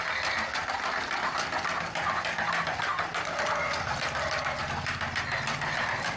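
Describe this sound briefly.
Battery-operated walking toy donkey running: its small motor and gears hum while its plastic legs click rapidly and evenly as it walks.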